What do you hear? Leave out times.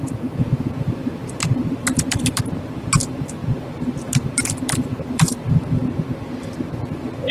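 Typing on a computer keyboard: irregular runs of quick key clicks over a low steady hum.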